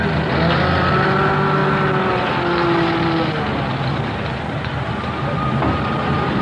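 City street traffic: vehicle engines running steadily, with a long, wavering tone that drifts in pitch between about a half and three and a half seconds in.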